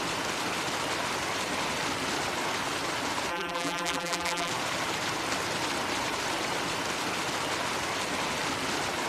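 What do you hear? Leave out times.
Fast river current flowing and splashing through turbulent white water: a steady, even rush of water.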